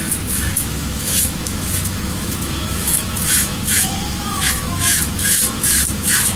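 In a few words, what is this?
safety razor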